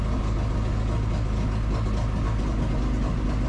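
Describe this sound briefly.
Carbureted four-cylinder engine of a Chevrolet Caravan race car idling steadily at a constant speed, heard from inside the car.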